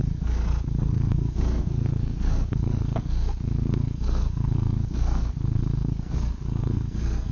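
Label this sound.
cat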